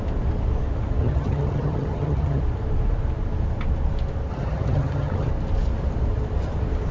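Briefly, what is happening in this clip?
Steady low rumble of a coach's engine and tyres on the road, heard from inside the moving bus.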